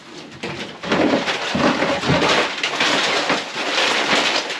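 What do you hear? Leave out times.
Sheet plastic rustling and crinkling as it is unrolled and spread over a plank floor, with scattered knocks.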